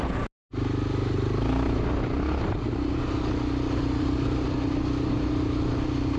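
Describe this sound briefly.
Enduro motorcycle engine running at a fairly steady speed while riding.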